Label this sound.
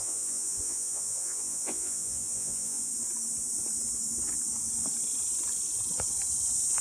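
insects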